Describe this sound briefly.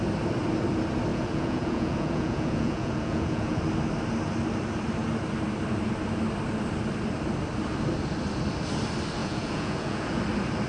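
Steady cabin noise inside a moving vehicle: a low engine hum under an even rush of road and tyre noise on a wet road.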